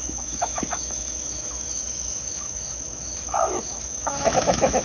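Crickets chirring steadily in the background, with a brief chicken call about three and a half seconds in and a run of short clucking notes near the end.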